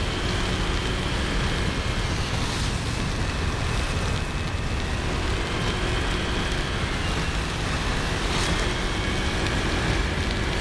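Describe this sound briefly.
Motorcycle ridden at road speed on a wet road: steady wind rush over the microphone, with the engine and tyre hiss beneath and a few sharp ticks along the way.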